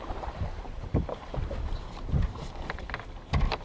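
Wind rumbling on the microphone, with a few sharp knocks and clatter from a landing net and fishing gear being handled on a bass boat's deck. The loudest pair of knocks comes near the end.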